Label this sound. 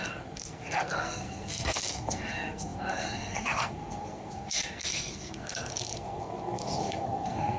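model parts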